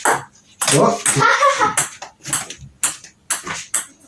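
Table tennis ball clicking back and forth between rubber paddles and a wooden dining table in a slow rally, with sharp hits about every half second.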